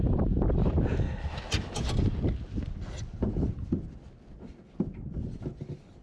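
Wind rumbling on the microphone, strongest in the first second, with a scattering of sharp knocks and clicks.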